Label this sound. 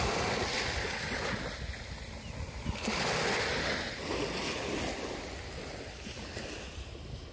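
ocean waves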